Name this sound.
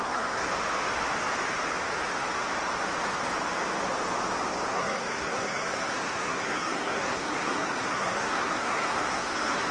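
jet engine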